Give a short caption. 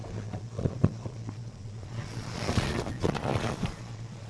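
Chinese crested puppy pawing and scratching at bedding, a busy run of soft scratches and rustles.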